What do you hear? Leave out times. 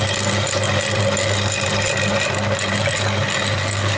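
Large flywheel-driven meat grinder running steadily with a constant low hum, its auger crushing Oreo cookies with a dense rattling crunch.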